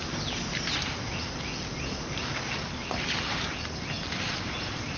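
Steady outdoor background noise, with a bird repeating a short high chirp about every second and a half. Hands kneading a heap of wet cow dung give a couple of faint soft slaps.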